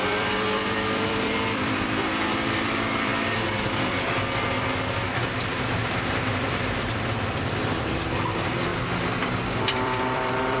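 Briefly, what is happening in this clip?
Race car engine heard from inside the cabin under hard acceleration, climbing in pitch and dropping back at each upshift, over steady road and wind noise.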